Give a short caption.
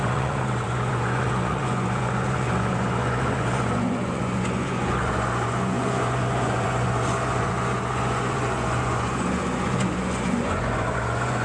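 Compact 4WD tractor's diesel engine running steadily under load as it drives through deep mud.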